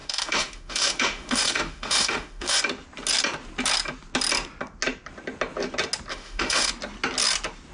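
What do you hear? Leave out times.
Hand socket ratchet clicking as it is worked back and forth on the seat-mount bolt of an electric dirt bike.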